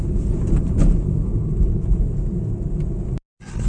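Car driving on an unpaved dirt track, heard from inside the cabin: a steady low rumble of engine and tyres. It breaks off for a moment near the end.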